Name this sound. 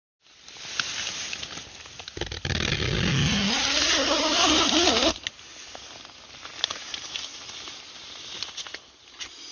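outdoor ambience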